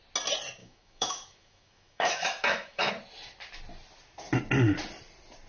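Glass measuring jug and a utensil being handled on a worktop: several separate clinks and knocks at irregular intervals.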